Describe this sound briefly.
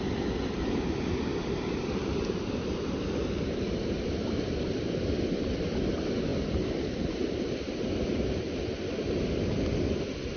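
Loud, steady rushing of flowing river water.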